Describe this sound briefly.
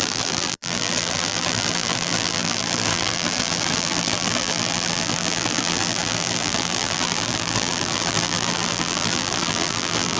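Rushing water of a rocky mountain stream tumbling over boulders in small cascades: a steady, loud rush.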